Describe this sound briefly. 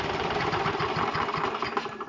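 Electric drill spinning a push lawn mower's small gas engine by its flywheel nut, cranking it over in two long bouts with a short break between.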